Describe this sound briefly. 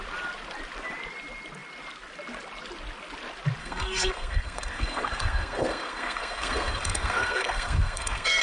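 Sea water lapping and splashing around a small outrigger boat, with wind rumbling on the microphone.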